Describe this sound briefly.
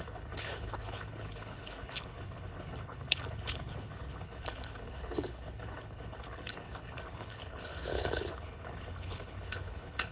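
Metal spoon clinking and scraping against a ceramic soup bowl as broth is scooped.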